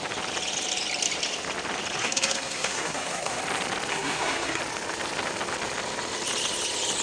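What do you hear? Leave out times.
Go-kart heard from on board, its motor rising and falling in pitch as it speeds up and slows through the corners, with tyres squealing in the turns.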